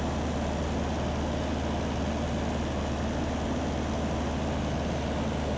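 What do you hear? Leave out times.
Luscombe light airplane's engine and propeller droning steadily in flight, heard from inside the cabin. The sound is loud and even, with no change in engine note.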